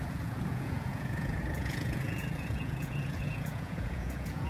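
Street ambience: a steady low engine rumble of road traffic, with a few faint short high tones and clicks over it.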